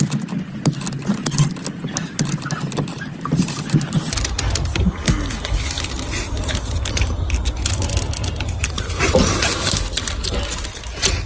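Small plastic clicks and taps from an ECU wiring-harness connector being pried apart with a pick, its latches and terminal retainer being released, over the light rustle of nitrile gloves handling it. A few sharper clicks stand out, the loudest about nine seconds in.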